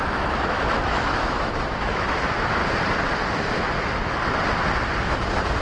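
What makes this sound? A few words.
wind noise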